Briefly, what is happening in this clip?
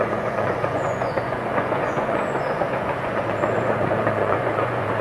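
Steam locomotive hauling a train of coaches.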